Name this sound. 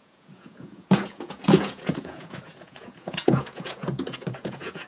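dog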